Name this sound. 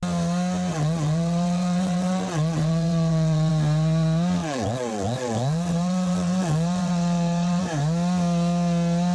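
chainsaw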